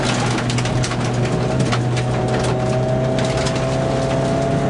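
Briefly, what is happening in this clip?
Mk2 VW Golf rally car's engine heard from inside the cabin, pulling under load on a gravel stage, its pitch climbing steadily and dropping back at a few gear changes. Loose gravel clatters against the underside.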